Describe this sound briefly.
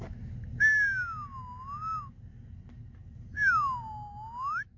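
A person whistling two long sliding notes: the first falls and wavers.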